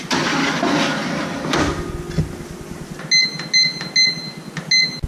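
Countertop toaster oven: a rattle and a sharp click as the door is shut, then four short high-pitched beeps as its control buttons are pressed to set the timer.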